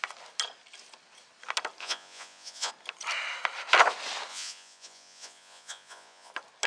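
Small metal clicks and scraping as multi-tool pliers work at the E-clip on the end shaft of an RV awning roller tube. The clicks come at an uneven pace, with a longer scrape and the sharpest click about four seconds in.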